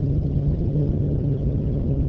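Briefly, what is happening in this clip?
Steady low rumble of a car driving on a wet expressway: tyre and road noise heard from inside the cabin.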